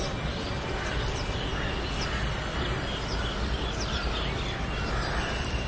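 Open-air ambience: a steady low background rumble, with faint bird chirps now and then.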